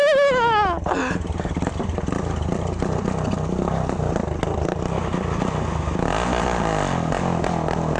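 Loud straight-piped motorcycle engines while riding. A high rev holds for about a second at the start and then drops off, steady running follows, and a falling note comes about six and a half seconds in as the throttle is rolled off.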